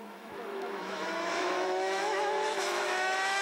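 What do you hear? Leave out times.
Porsche 911 race car's flat-six engine accelerating hard up a hillclimb course, its pitch climbing through each gear and dropping at the shifts.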